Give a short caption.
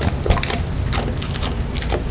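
A German Shepherd mix dog chewing and biting scraps of raw dog food, with many irregular crunches and clicks of teeth over a low steady hum.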